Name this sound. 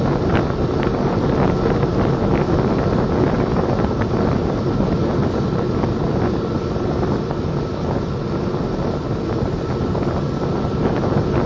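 wind noise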